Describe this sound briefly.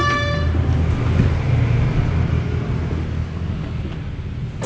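Vespa scooter idling steadily.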